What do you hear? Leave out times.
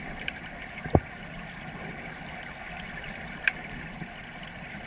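Air bubbles heard underwater in a swimming pool.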